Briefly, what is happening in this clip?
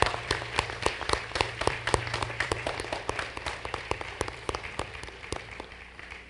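Audience applauding, with a few sharp claps close by standing out over the general clapping.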